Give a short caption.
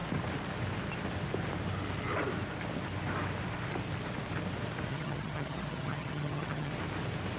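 Hoofbeats of several horses on a dirt street.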